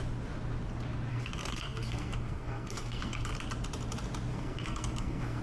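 Typing on a computer keyboard: four short bursts of rapid key clicks over a low steady hum.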